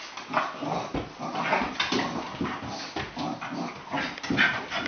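A Cairn Terrier and a flat-coated retriever play-fighting: short, irregular dog vocal sounds, with knocks of bodies and paws against the wooden floorboards.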